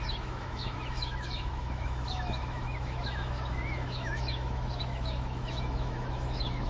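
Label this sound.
dickcissel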